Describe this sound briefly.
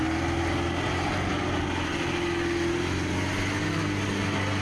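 Lada Niva's engine running under load as the car crawls along a rough, muddy dirt track with the centre differential locked, its pitch dipping and rising slightly, heard from the cab with the side window open.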